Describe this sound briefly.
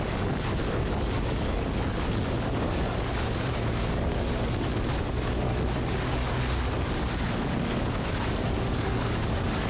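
Heavy, steady wind buffeting on an action-camera microphone on a motorcycle at highway speed, about 100 km/h.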